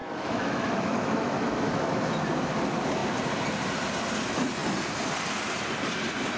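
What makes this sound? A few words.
freight train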